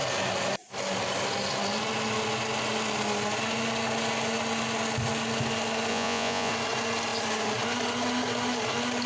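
Electric mixer-grinder running steadily, grinding idli batter with soaked beaten rice (aval) mixed in. Its hum steps up a little in pitch twice, and the sound drops out very briefly about half a second in.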